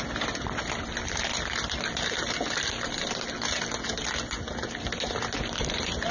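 A group of cats crunching dry kibble: a dense, irregular run of small crunches and clicks.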